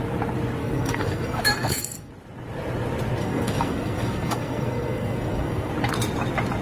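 A hand-lever channel cutter shears slotted metal channel twice, with a loud sharp metallic clank about one and a half seconds in and again about six and a half seconds in. Lighter metal clinks fall between the cuts.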